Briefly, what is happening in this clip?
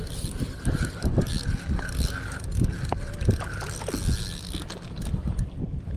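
Wind buffeting the microphone in uneven gusts, with a few short knocks and clicks scattered through it.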